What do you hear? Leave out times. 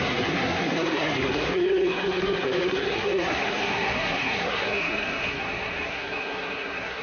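Nankai 6300-series electric commuter train running along the platform as it pulls away: a steady loud rumble of wheels and motors, with a whine that rises in pitch as the train picks up speed.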